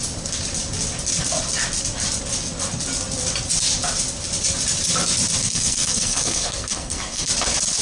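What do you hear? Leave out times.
Two dachshunds scampering and scrabbling about on a hard floor, their claws clicking and scratching in quick irregular bursts, with some whimpering.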